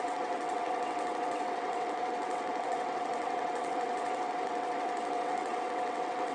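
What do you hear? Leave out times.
Home-movie film projector running: a steady whine over a fast, even mechanical clatter.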